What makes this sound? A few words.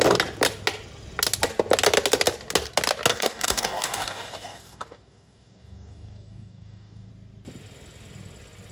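crushing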